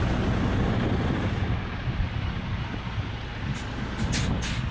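Semi truck's diesel engine running slowly, heard from inside the cab as a steady low rumble, with a few short hisses near the end.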